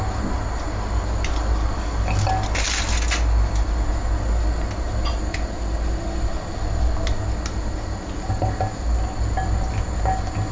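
A bar of milk chocolate is snapped into squares by hand and the pieces are dropped into a glass bowl. There are scattered sharp snaps, a quick run of them about three seconds in, and light clinks of chocolate on the glass that ring briefly.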